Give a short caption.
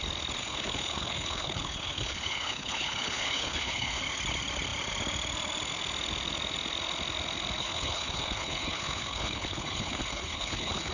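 Electric RC car running at speed.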